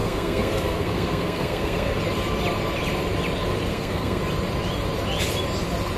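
Steady low rumble of an EMU local train moving away, with a few faint bird chirps.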